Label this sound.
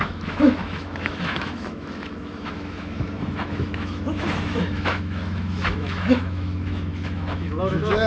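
crowd voices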